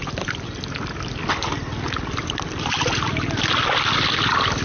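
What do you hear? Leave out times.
Water sloshing and trickling as a plastic basket of mud is swished and rinsed in shallow muddy water, with muddy water draining through the basket's holes.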